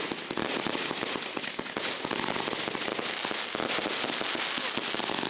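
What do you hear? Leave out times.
A multi-shot aerial firework going off in a dense, rapid barrage of launches and crackling bursts.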